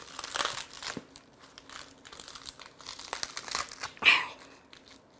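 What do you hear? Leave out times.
Romaine lettuce leaves being torn and broken apart by hand.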